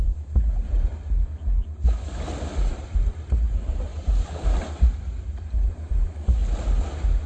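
Small waves breaking and washing up a sandy beach, the rush of surf swelling about every two seconds, over a low rumble.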